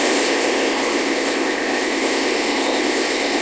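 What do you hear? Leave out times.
Hitachi hydraulic excavator's diesel engine running steadily as the machine digs with its bucket, a constant drone with no breaks.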